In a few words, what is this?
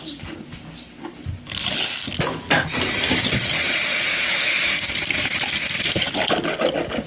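faucet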